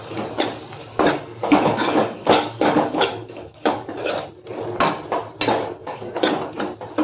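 Metal spatula stirring chopped vegetables in a kadai, knocking and scraping against the pan in irregular clacks about twice a second.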